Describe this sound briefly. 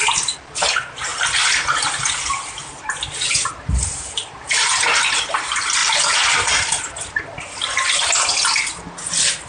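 Cassava leaves being swished and rubbed by hand in a basin of water, with irregular splashing and sloshing that comes in uneven surges.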